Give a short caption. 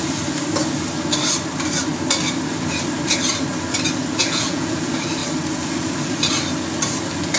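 Vegetables frying in oil in a wok while metal tongs stir, scrape and tap against the pan, with a steady low hum underneath.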